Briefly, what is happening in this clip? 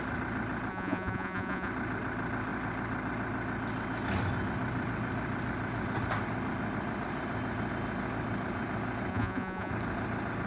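Komatsu WB93R backhoe loader's diesel engine idling steadily.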